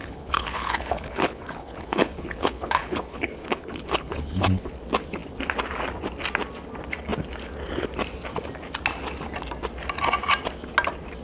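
Close-miked chewing and crunching of a lettuce wrap of raw yellowtail, with wet mouth sounds. Chopsticks click against the dishes in the second half.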